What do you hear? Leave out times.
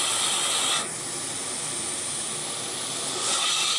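Hot air rework station blowing a steady hiss of hot air while reflowing solder to attach a TPS65992 chip to a laptop motherboard.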